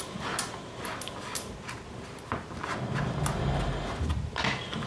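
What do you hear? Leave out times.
A paper envelope being opened.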